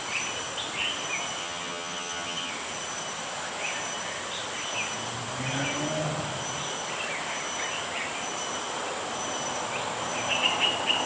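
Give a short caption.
Steady high-pitched drone of insects, with several tones held together.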